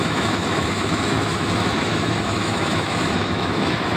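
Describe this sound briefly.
Gas brazing torch flame burning with a steady hissing rush, heating a copper capillary tube joint on a refrigerator evaporator.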